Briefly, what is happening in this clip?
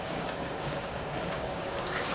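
Steady ambient noise of a street food stall, with a few sharp clicks and clatters.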